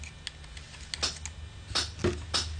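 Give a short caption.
Small, scattered clicks and ticks from a screwdriver working an adjustment screw in the metal keywork of an oboe's bottom joint.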